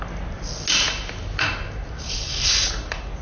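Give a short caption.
Metal bottle opener working against the crown cap of a Corona Extra glass bottle: five sharp metallic clicks.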